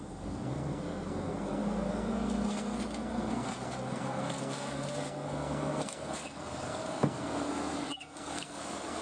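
Dump truck engine revving up about half a second in and running hard to drive the hydraulic hoist as the loaded bed tips up, with a faint slowly rising whine. A single sharp knock comes about seven seconds in.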